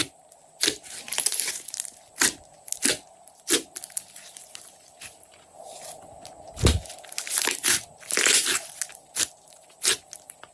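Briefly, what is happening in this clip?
Hands squishing, pressing and stretching glossy slime.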